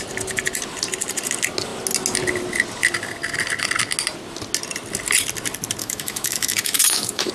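Small metallic clicks and scrapes of a T-handle hex key working the stator cover bolts loose on a horizontal Minarelli scooter engine, with a louder rattle near the end as the aluminium stator cover is lifted off.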